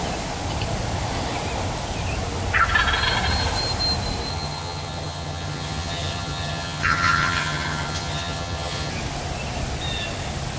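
Wild turkey tom gobbling twice, about four seconds apart, each gobble lasting about a second.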